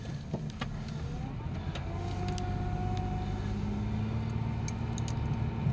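Car engine and road noise heard from inside the cabin as the car drives off, with a faint whine rising in pitch about two seconds in. A few light clicks and rattles are scattered through it.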